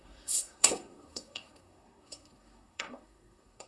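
A glass beer bottle's crown cap is pried off with a metal bottle opener: a short hiss and a sharp metallic click just under a second in, then a few lighter clicks and clinks of the metal opener and cap.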